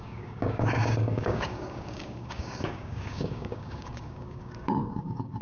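Metal clatter and knocks of a car wheel being seated on the hub studs while the lug nuts are started by hand: a rattling clatter about half a second in, then two sharp knocks near the end.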